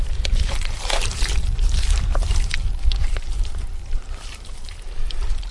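Hands digging and scooping through thick wet mud: irregular wet squelches and slaps, over a steady low rumble.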